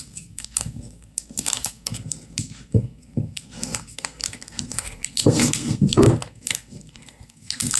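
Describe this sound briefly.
Clear plastic film around an ice cream pint's lid being picked at, torn and peeled off.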